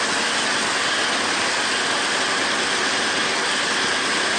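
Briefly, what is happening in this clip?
John Deere 5320 tractor's three-cylinder diesel running steadily under load while pulling a John Deere 270 disc mower, with the mower's spinning discs cutting standing grass.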